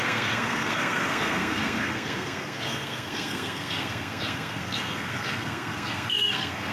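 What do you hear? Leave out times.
Steady road-traffic noise with a few short vehicle-horn toots.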